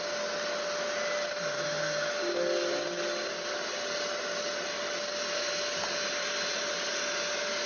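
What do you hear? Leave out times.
Euro Fine EF6239 1000-watt handheld vacuum cleaner running steadily, its small brush attachment drawn over a computer keyboard. A constant whine sits over the rush of air.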